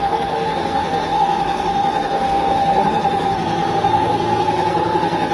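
The motor of a paint-spraying rig running with a steady, even hum; the spray gun is not firing.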